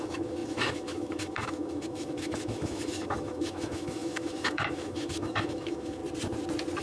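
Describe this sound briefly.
Long thin wooden rolling pin rolling dough out on a floured wooden board: faint rubbing and rolling, with scattered light taps of the pin on the board. A steady faint hum lies underneath.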